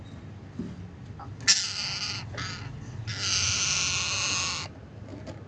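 Caged pet parakeets screeching: a sharp short call, a brief one, then a longer call of about a second and a half.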